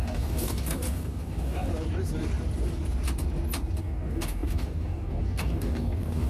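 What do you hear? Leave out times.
1926 electric tramcar running on its rails, heard from the open front platform.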